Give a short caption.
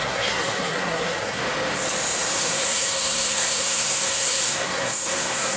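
Tanaka 6 kW laser cutting machine cutting 1/4-inch mild steel: a loud, steady mix of rushing hiss and machine hum with two steady tones.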